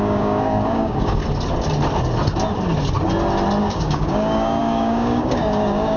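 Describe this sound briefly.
Ford Escort RS2000 rally car engine at full throttle on a gravel stage, heard from inside the cabin. It climbs in pitch through each gear and drops back at every shift or lift, over and over, with rattles and knocks on top.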